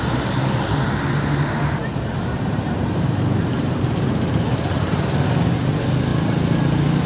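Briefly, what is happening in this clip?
Busy city street ambience.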